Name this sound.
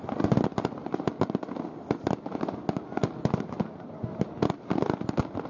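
fireworks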